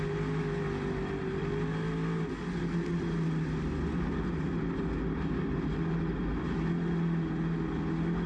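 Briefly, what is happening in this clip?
Race car engine running hard, heard from inside the cockpit.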